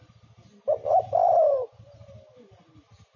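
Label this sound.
dove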